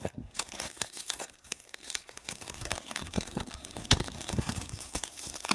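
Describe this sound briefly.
Plastic shrink-wrap being torn and crinkled off a DVD case.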